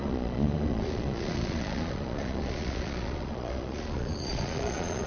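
Stockholm metro train moving along the station platform: a steady rumble of wheels and motors, with a high, thin wheel squeal coming in about four and a half seconds in.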